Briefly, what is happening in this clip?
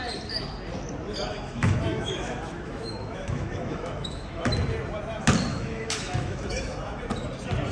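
A basketball bouncing on a gym floor during a game, a string of irregular thuds, with players' voices calling out. All of it echoes in a large hall.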